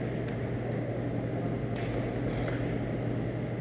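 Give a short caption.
Indoor hockey rink ambience: a steady low hum under an even wash of arena noise, with a few faint knocks from play on the rink.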